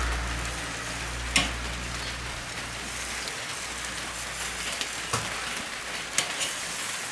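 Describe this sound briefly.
Pork skewers sizzling and crackling over hot charcoal on a Weber kettle grill as they are turned, with a few sharp metal clicks of tongs against the grill grate.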